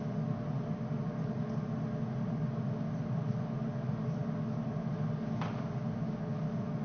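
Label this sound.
bench assembly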